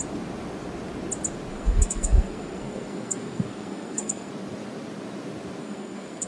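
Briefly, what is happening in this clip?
Steady rushing of river water with low, gusty wind rumble in the first two-thirds, a few faint bird calls, and irregular sharp high ticks that stand out above the rush.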